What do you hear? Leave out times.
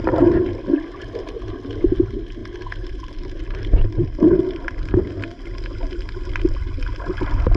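Water heard underwater through a camera's housing: muffled sloshing and gurgling with scattered knocks.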